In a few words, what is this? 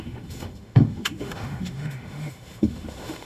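knocks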